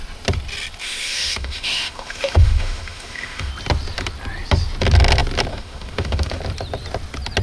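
Knocks and thumps on a kayak hull with water splashing as a hooked largemouth bass is brought alongside and landed; two louder thumps come about two and a half and five seconds in.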